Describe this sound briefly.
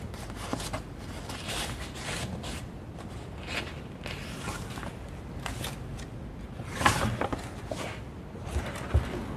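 Vintage paper pages of a thick handmade junk journal being turned and handled.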